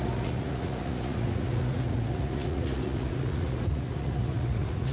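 Steady low hum inside an electric commuter train car, the SRT Red Line, standing or moving slowly, with a soft knock about four seconds in.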